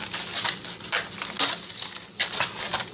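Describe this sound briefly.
Trading card deck packaging being opened and handled: irregular crinkling, tapping and clicking of cardboard and plastic.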